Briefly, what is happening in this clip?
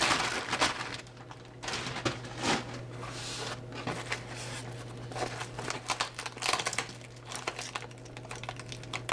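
Plastic courier mailer, foam wrap and a plastic bag rustling and crinkling in the hands as a parcel is opened, in irregular bursts with short pauses.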